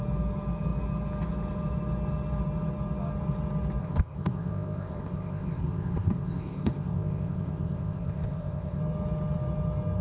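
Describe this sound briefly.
Cabin noise inside an Embraer E175 airliner on the ground.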